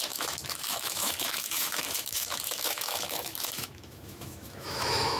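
Foil booster-pack wrapper crinkling as it is handled, a dense crackle that drops away after about three and a half seconds, followed by a short hiss about five seconds in.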